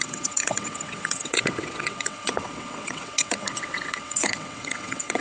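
Scattered small sharp clicks and taps of a precision Phillips screwdriver working the tiny screws out of a laptop's bottom cover, with a faint steady high tone behind.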